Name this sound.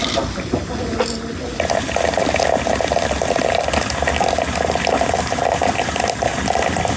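pouring water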